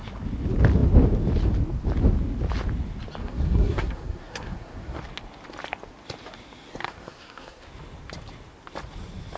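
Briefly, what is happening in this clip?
Footsteps walking along a stone and gravel path, an uneven series of short scuffing steps.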